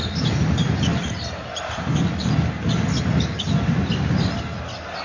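Basketball being dribbled on a hardwood court, with short squeaks of sneakers and the low hum of the arena around it.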